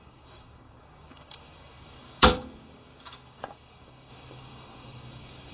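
A single sharp metallic clank about two and a half seconds in, like a steel tool or part knocking against metal, followed by two lighter clicks, over a faint steady hum.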